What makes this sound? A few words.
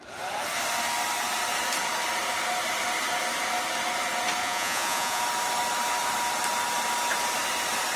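hair dryer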